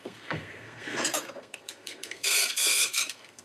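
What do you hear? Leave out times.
Metal lathe boring the inside of a thick-walled aluminium tube with a boring bar.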